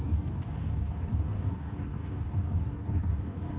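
Steady low road and engine rumble heard from inside the cab of a 2007 Chevrolet Silverado pickup while it is being driven.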